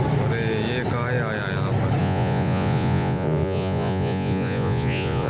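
Bengaluru metro train running, heard from inside the carriage as a steady low rumble, with voices over it.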